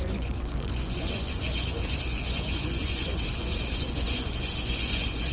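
Spinning reel being cranked on a slow lure retrieve: a steady high whir that dips briefly about half a second in, over a low rumble of wind on the microphone.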